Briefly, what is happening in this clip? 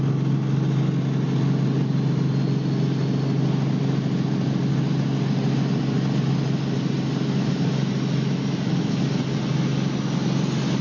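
Robinson R44 Raven helicopter heard from inside the cabin during takeoff and climb-out: its six-cylinder Lycoming piston engine and rotors make a loud, steady drone.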